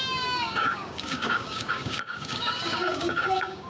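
A goat bleating: one long wavering call at the start, then shorter calls later on. A sharp knock of the stone roller on the grinding stone comes about two seconds in.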